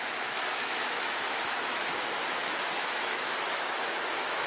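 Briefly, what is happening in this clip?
Montreal Metro MR-73 rubber-tyred train pulling out of the station: a loud, steady rushing noise.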